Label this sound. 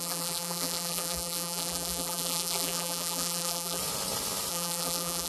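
welding arc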